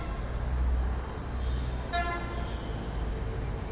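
Steady low rumble with a short, high-pitched, horn-like toot about two seconds in.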